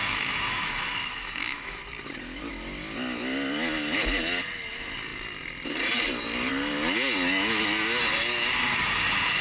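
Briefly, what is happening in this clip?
Dirt bike engine revving up and down again and again as the bike is ridden round a motocross track, heard onboard with wind rush over the microphone. A few sharp knocks stand out.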